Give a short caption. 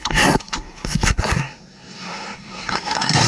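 Scattered clicks, taps and scrapes of a screwdriver and wiring being handled inside an air-conditioner condenser unit.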